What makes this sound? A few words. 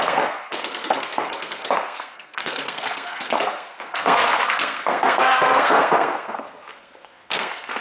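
paintball marker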